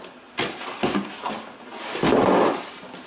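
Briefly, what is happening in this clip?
Cardboard handling: rustling and scraping as a boxed jigsaw puzzle is pulled out of a cardboard shipping box.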